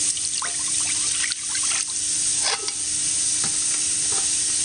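Canned beef broth pouring into a slow cooker of sauce, with intermittent glugs and splashes. A steady sizzle of steak browning in oil in a skillet runs underneath.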